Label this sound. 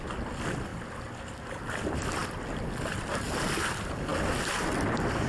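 water splashing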